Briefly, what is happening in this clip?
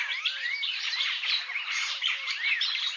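Purple glossy starling (Lamprotornis purpureus) singing: a dense, unbroken stream of short chattering notes mixed with rising and falling whistles.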